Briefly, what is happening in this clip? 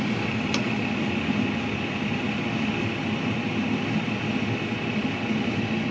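Fendt 942 tractor's diesel engine running steadily under way, heard from inside the cab.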